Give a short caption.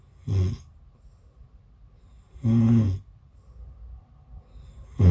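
A person snoring in sleep.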